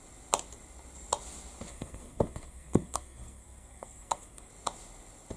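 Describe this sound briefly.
Light, irregular taps and clicks of a clear acrylic stamp block being dabbed onto an ink pad and pressed onto paper.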